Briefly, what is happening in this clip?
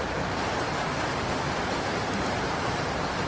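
Steady rain falling, an even hiss with no change throughout.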